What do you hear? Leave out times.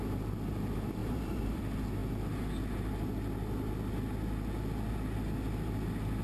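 Cessna 172RG's piston engine and propeller running at a steady low drone, heard inside the cockpit, throttled back for a simulated engine failure on the landing approach.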